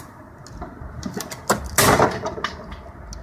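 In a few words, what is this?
impact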